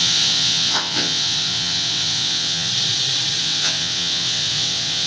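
Chopped vegetables sizzling steadily in hot oil and fried spice paste in a kadai, with a steel spatula clicking and scraping against the pan a few times, about a second in and again near four seconds.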